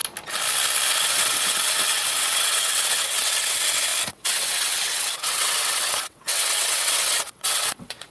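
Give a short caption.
Cordless electric ratchet spinning cylinder head bolts down snug before torquing, in about five runs.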